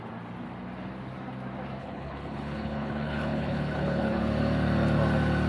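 Race convoy cars driving up the road behind the riders, engine noise growing steadily louder as they approach.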